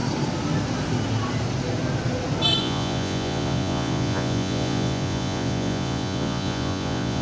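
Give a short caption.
Steady street ambience: a continuous rumble of traffic with the voices of passers-by mixed in.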